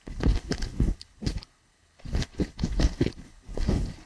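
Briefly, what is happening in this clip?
Close-up crunchy scraping and clicking of a metal ear hook and tweezers working inside the canal of a silicone ear model, picking off a hardened crust in irregular short strokes.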